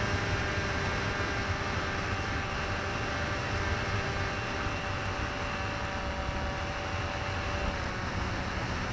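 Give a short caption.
Flying-wing model airplane's motor and propeller running steadily in flight, heard from the onboard keychain camera, with a lot of rushing air noise.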